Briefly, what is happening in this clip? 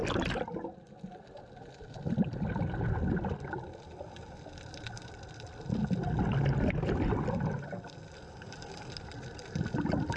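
Scuba regulator underwater.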